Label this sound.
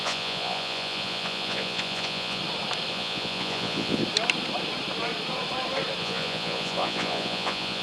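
ambience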